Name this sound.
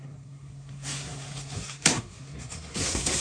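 paper towel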